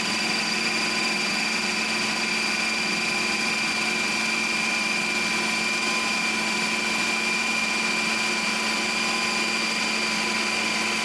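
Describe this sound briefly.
Ninja Creami ice cream maker's motor driving its blade through a frozen pineapple pint, a loud steady whine.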